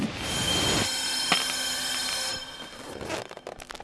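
A harsh, loud screech with several steady high ringing tones over a noisy hiss, cutting off about two and a half seconds in, with a sharp click in the middle of it. Quieter noise and scattered clicks follow.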